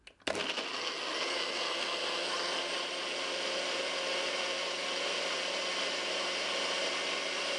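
NutriBullet blender's motor running steadily at full speed, blending leafy greens, berries and water into a smoothie. It starts after a couple of clicks as the cup is pressed down onto the base and cuts off suddenly near the end, when the cup is released.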